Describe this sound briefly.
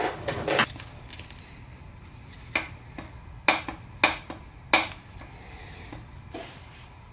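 Metal hand tools knocking, tapping and clinking against a Subaru engine block as a piston and its wrist pin are fitted.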